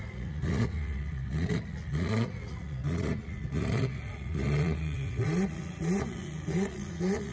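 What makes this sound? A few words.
car engine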